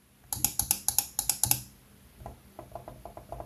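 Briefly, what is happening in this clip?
Logitech MX Master 2S mouse being clicked by hand.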